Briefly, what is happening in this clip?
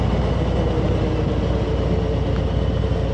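Touring motorcycle engine running at road speed under wind rush.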